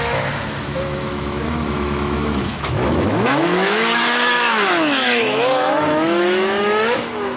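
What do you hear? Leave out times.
Ferrari 360 Spider's V8 idling steadily.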